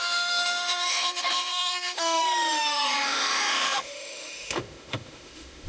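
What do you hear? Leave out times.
Rotary tool with a grinding stone whining steadily as it grinds away the plastic of a car's HVAC bezel.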